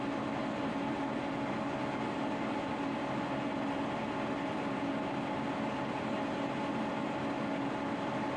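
Milling machine running steadily, its spindle turning a coaxial centering indicator: an even mechanical hum with a few held tones.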